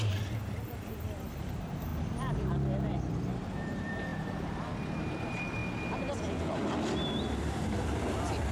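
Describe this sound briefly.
Car engines running and accelerating through a tight corner one after another in slow traffic.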